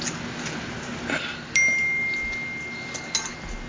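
A notification chime: a single clear high tone that sounds suddenly about two seconds in and holds steady. A few light clicks of a fork against dishes.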